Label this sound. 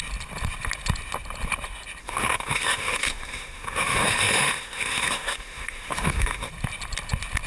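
dog footsteps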